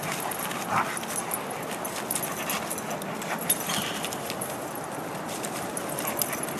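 Two dogs, a German Shepherd and a black dog, play-fighting on dry fallen leaves: faint scuffling and leaf crunching from their paws, with scattered sharp clicks and no barking.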